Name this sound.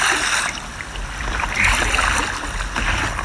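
water splashing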